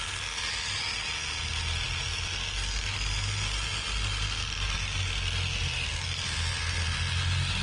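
Electric dog grooming clippers running steadily with a low hum as the blade shaves through a dog's severely matted coat.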